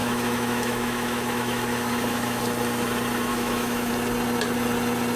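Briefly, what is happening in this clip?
Sunbeam MixMaster Heritage Series stand mixer's 350-watt motor running at a steady pitch, its beaters mixing flour into cookie dough in a steel bowl. Several short sharp clicks are scattered through.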